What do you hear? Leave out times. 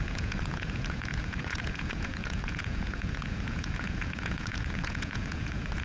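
Steady low rumble of Victoria Falls and its drifting spray, with many sharp little ticks of spray drops striking the camera.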